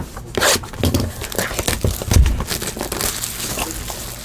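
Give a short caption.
Plastic shrink wrap being torn and peeled off a cardboard trading-card box, crinkling in irregular sharp crackles and snaps.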